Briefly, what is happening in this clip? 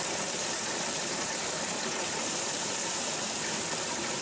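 Heavy rain pouring down steadily, an even hiss that neither builds nor lets up.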